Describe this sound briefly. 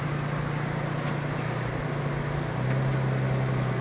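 Nissan Xterra's V6 engine working at low revs as the SUV crawls up a steep rock wall, its pitch stepping up and down with the throttle.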